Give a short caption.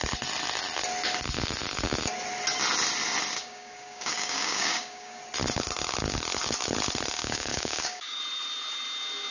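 Electric arc welding on steel tubing.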